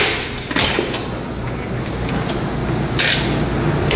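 Steady low rumble of background noise in a basement corridor, with a few sharp clicks and knocks near the start and a short hissing rustle about three seconds in.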